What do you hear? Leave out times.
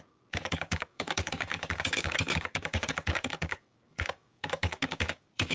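Keyboard typing: rapid, irregular key clicks in runs broken by short pauses.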